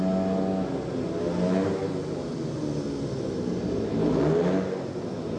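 Several speedway motorcycles' 500 cc single-cylinder engines racing, their pitch rising and falling as they rev, overlapping one another.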